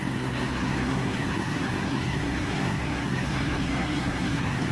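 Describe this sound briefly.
Piston aircraft engine and propeller running at a steady pitch during a ground run-up as the power is advanced toward full throttle.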